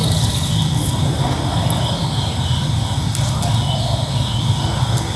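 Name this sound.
ambience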